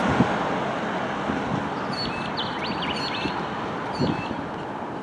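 A car passing close by on the road and fading away as it goes, with a bird chirping a few times in the middle.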